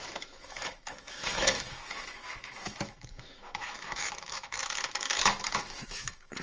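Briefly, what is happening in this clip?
Cardboard box and clear plastic packaging of a Funko Pop vinyl figure being handled: irregular crinkling, scraping and rustling with scattered clicks as the figure is worked out of its insert.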